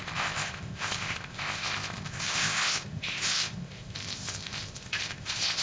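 Dry sand-and-cement pieces crunching and crumbling between fingers, with the loose powder rustling as it is rubbed and swept by hand. Irregular gritty bursts, the loudest about two and a half to three and a half seconds in.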